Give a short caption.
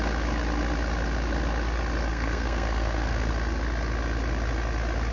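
TG 75 crawler bulldozer's diesel engine running steadily while it works earth with its blade.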